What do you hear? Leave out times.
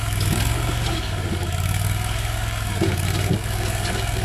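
AGT CRT23 mini skid steer's engine running steadily as the tracked machine drives, its pitch shifting a little with the throttle.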